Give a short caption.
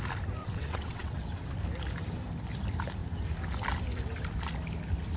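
Small waves lapping at a muddy shoreline under a steady low rumble of wind on the microphone, with short, scattered bird calls.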